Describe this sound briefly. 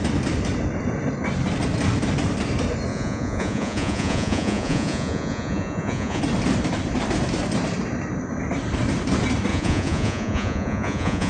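Freight cars of a passing freight train, covered hoppers and boxcars, rolling by on steel wheels.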